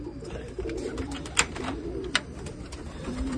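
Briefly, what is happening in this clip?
Domestic pigeons cooing in a loft, low rolling coos overlapping one another, with scattered sharp clicks.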